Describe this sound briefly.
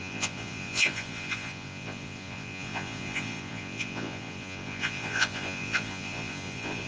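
Scattered light clicks and taps.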